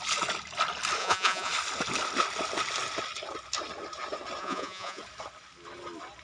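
Running footsteps splashing through shallow standing water, a quick irregular run of splashes that grows fainter near the end as the runner moves away.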